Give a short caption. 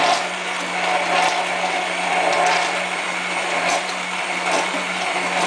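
Handheld immersion blender running steadily in a glass measuring cup, a constant motor hum under a whirring churn, with a few short ticks along the way. It is blending soy milk with slowly poured oil, building the emulsion for eggless mayonnaise.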